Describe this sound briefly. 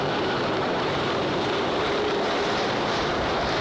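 KC-135R Stratotanker's CFM F108 turbofan engines running at taxi power: a steady jet noise with a thin, high whine over it.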